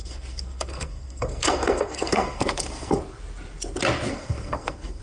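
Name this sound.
wiring harness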